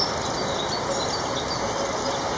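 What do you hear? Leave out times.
Steady low outdoor background noise with a few faint, short high-pitched chirps from small birds.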